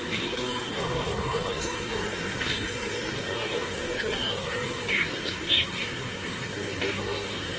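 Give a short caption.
Natural field ambience with many birds calling: short, scattered chirps and whistles over a steady background hiss.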